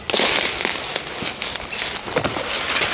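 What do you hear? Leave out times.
Footsteps on a dry dirt path strewn with dead leaves and twigs.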